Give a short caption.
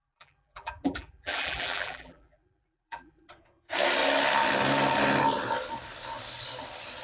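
Milwaukee 3/8-inch electric ratchet spinning out a brake caliper mounting bolt. A few clicks and a short burst come first.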